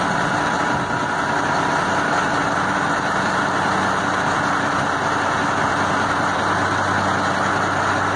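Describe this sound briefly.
A 1992 Ford LT8000 dump truck's 7.8-litre inline-six diesel engine idling steadily.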